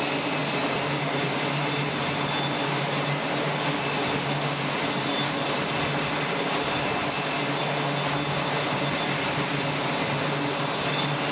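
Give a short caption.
F/A-18 Hornet jet engines running on a carrier flight deck: a steady loud engine noise with a high, steady whine over it, shifting slightly at a couple of cuts.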